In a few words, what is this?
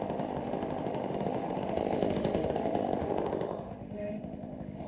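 chainsaw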